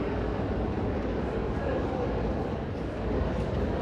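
Steady, indistinct hubbub of many visitors' voices and movement echoing in a large museum hall, with no single voice standing out.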